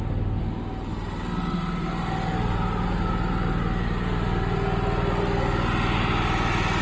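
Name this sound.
generator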